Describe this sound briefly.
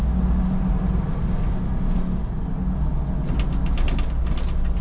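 Solaris Urbino 12 city bus on the move: a steady low drone from its engine and drivetrain, with frequent short creaks and rattles from the bus body and fittings.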